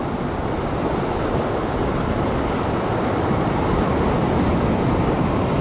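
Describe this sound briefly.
Sea surf breaking and washing over a rock ledge in a steady rush, with wind buffeting the microphone.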